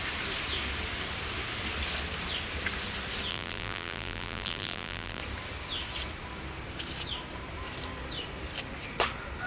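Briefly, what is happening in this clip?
Kitchen knife cutting and peeling the skin off a hand-held onion.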